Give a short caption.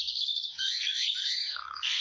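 Javan myna (jalak kebo) singing without pause: a dense, loud stream of chirps, whistles, trills and harsh squawks.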